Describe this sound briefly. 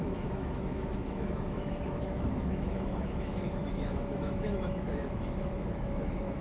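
Cabin noise inside a Cercanías commuter electric train on the move: a steady rumble of wheels and running gear on the track, with a faint whine that slowly drops in pitch as the train slows on its approach to a station.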